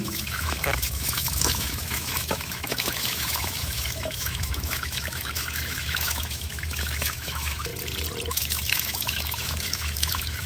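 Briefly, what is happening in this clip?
Water from a garden hose trickling and splashing as it runs over two baby monkeys in a wire basket and onto wet paving.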